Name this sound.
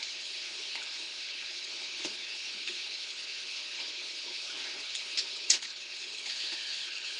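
hiss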